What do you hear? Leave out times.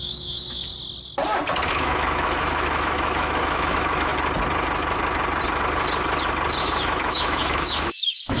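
An engine running steadily, with a knocking, idling character.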